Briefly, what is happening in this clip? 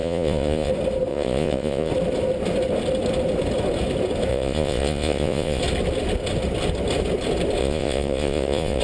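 Steam locomotive 33-037, a class 33 2-10-0, running along the line, heard from its side: a steady, loud rush of running noise and wind over the microphone, with a rattle.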